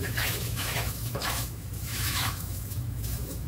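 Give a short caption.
Silicone spatula stirring a wet mixture of desiccated coconut, sugar and milk in a nonstick pan.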